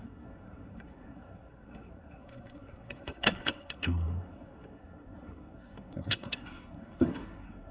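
Small plastic clicks and rattles as a wiring connector and its clip are worked loose from the Cupra Formentor's door panel harness, in two clusters: about two and a half seconds in and again near the end.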